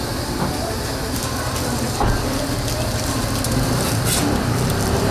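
Street food stall sounds: a steady sizzling and clatter under street noise, with one sharp knock about two and a half seconds in.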